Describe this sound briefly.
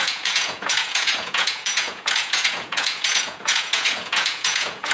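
Wooden handloom being worked.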